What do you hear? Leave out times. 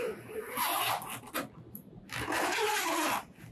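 Padded nylon soft recurve bow case rubbed and handled by gloved hands.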